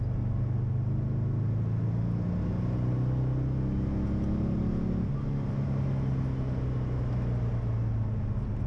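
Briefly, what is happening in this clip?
1971 VW Beetle's 1600 dual-port air-cooled flat-four engine heard from inside the cabin, pulling hard through an autocross run.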